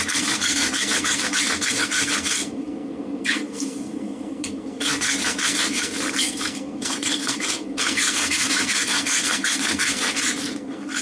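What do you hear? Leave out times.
Hand-held wire brush scrubbed hard back and forth over a red-hot mild steel bar on the anvil face, scouring off forge scale. Rapid scraping strokes with a few short breaks.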